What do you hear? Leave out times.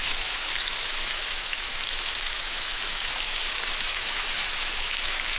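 Bacon and diced hash browns frying on a Blackstone flat-top griddle: a steady sizzle dotted with fine crackles and pops.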